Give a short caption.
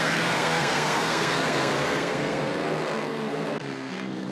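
Several small racing motorcycle engines revving hard as the bikes lap a tight circuit, their pitch rising and falling as they accelerate and pass.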